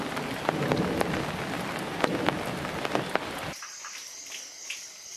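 Steady rain falling on pond water and foliage, with many distinct drops. About three and a half seconds in it cuts abruptly to night insects, a steady high-pitched chirring.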